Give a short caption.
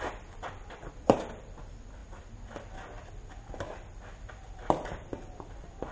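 Badminton rally.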